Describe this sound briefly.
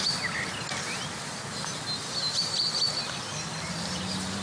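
Small birds chirping and trilling in short repeated phrases over a faint outdoor background hiss.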